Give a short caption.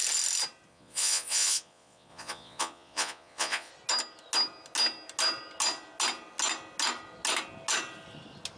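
Cordless half-inch-drive stubby impact wrench hammering on a seized bolt, backing it out.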